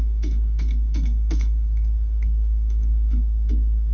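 Light clicks as the jaws of a Wheeler scope-level barrel clamp are screwed closed by hand onto an air rifle barrel. The clicks come about three a second at first, then sparser and fainter, over a steady low hum.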